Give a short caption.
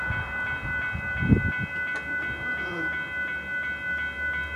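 GO Transit diesel commuter train approaching.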